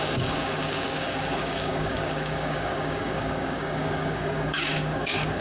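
Beaten eggs and milk poured from a plastic bowl into a hot frying pan of vegetables, with a steady sizzle and a faint low hum underneath. Near the end come several sharp knocks as a wire whisk scrapes out the last of the mixture against the bowl.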